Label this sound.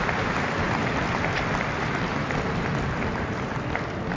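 applause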